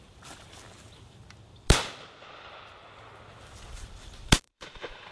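Two 12-bore shotgun shots about two and a half seconds apart: both barrels of a Fausti side-by-side fired in turn at passing wood pigeons.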